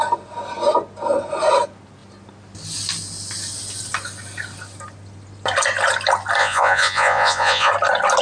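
A few short scraping strokes, then white powder poured into a glass bowl of water with a steady hiss for about two seconds. From about halfway in, the mixture is stirred quickly with a stick that scrapes and clatters against the glass.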